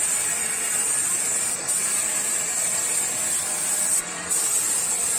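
Compressed-air spray gun hissing steadily as it sprays a black finish onto a board, with a short break about four seconds in.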